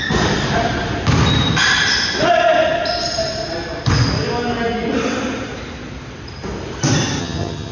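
A basketball thudding on an indoor court several times, each thud echoing in the large hall, with players' voices calling out during play.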